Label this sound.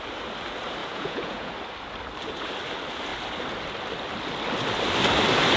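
ocean waves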